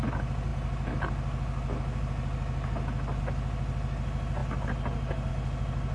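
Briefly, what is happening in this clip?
Large fireworks display.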